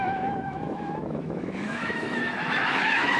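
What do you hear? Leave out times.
Drift cars sliding sideways through a bend, their tyres squealing in long wavering howls as the spinning rear tyres smoke. Under the squeal the engines rev up and down as the throttle is worked.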